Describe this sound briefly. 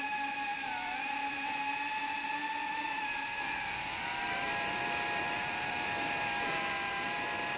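Small FPV drone's brushless motors whining, heard close-up through its onboard camera.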